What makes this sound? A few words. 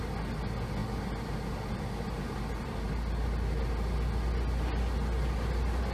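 crossing alarm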